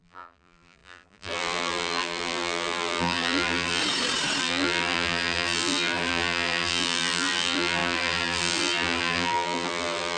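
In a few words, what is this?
table saw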